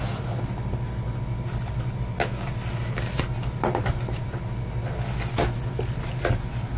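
Cardboard packaging being handled and unfolded by hand: soft rubbing and scraping of the cardboard, with a few sharp taps and clicks spread through.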